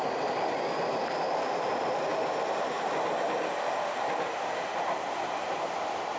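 Tokyu 5050 series electric train running past on elevated track: a steady rumble of wheels on rail, with a thin high motor whine that rises steadily in pitch as the train picks up speed.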